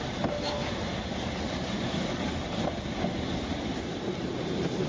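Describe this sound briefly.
Narrow-gauge steam train heard from the carriage: steady rolling and rattling of the wheels on the rails.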